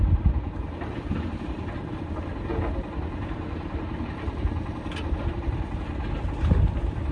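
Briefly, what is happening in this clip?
Two concrete mixers running steadily, one mixing concrete and the other mortar.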